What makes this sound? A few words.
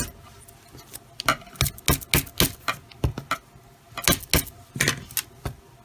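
hands tapping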